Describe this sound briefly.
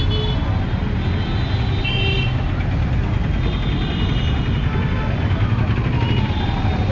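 Busy city street traffic: engines running with a steady low rumble, and many short horn toots from the passing vehicles throughout.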